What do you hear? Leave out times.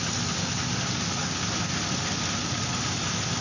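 Engine of a corn mill running steadily at constant speed, a continuous loud drone with no changes.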